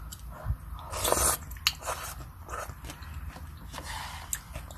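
Close-up eating sounds of instant cup ramen: chewing noodles and sipping spicy broth from a plastic spoon, with a louder noisy slurp about a second in and scattered light clicks of the spoon against the cup.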